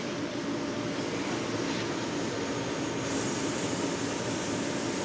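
A loud, steady whooshing machine noise.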